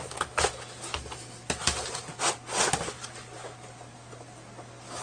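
Hands working a carbon freediving fin blade into its rubber foot pocket: a run of small knocks and rubbing, busiest in the first three seconds, then quieter handling.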